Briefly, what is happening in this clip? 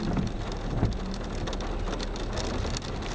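Heavy rain drumming on a car's roof and windscreen, heard from inside the car, with many sharp drop ticks.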